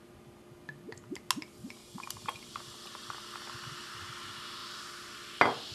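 Liquor poured from a bottle into a rocks glass over ice: scattered clicks and cracks of the ice, then the steady splash of the pour. Two knocks near the end.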